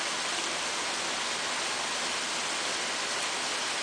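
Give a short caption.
A steady, even hiss that doesn't change.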